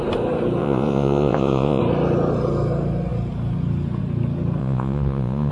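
Road noise from riding a fat-tyre electric bike at speed: a steady low hum from the tyres and motor, with wind hiss on the microphone that thins out about halfway through.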